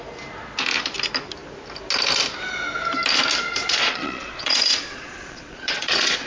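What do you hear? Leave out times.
Loose plastic Rubik's Cube pieces clicking and clattering as they are picked up and set down on a tabletop, in irregular light knocks.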